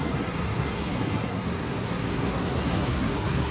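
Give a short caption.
Whitewater river rushing through rapids and over a low waterfall.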